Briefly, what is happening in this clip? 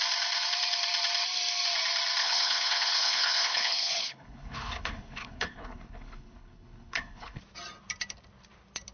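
Power tools working on steel.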